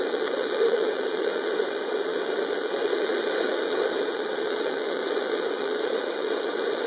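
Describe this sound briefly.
Barred owls hooting.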